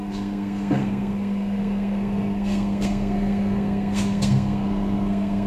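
A steady low hum, with a sharp knock about half a second in and a few light taps like footsteps after it.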